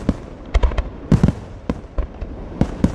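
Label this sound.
fireworks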